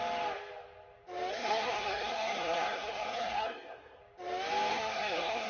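Steam train whistle sounding in long chord-like blasts over hissing steam: a blast ending about half a second in, then two more blasts of a couple of seconds each.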